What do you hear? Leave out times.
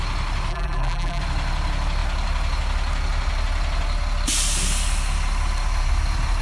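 Diesel engine of a 2001 Sterling truck tractor idling steadily.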